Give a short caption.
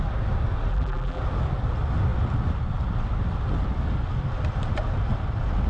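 Steady wind noise rushing over an action camera's microphone as a road bike rides along at speed.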